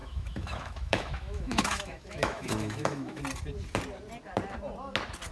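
Hand hoes and shovels chopping and scraping into packed earth: several sharp, irregularly spaced strikes over quiet voices.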